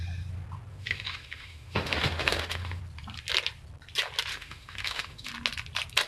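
Irregular crinkling and small clicks of a stud-earring card and its packaging being handled in the fingers.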